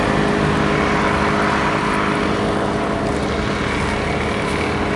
中正橋, Baisha Township - at the Bridge
at the Bridge, Traffic Sound
Zoom H2n MS +XY